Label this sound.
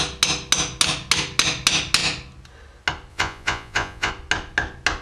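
hammer and chisel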